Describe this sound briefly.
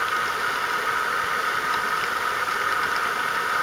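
A steady, unchanging hum with a faint hiss over it and a few faint ticks.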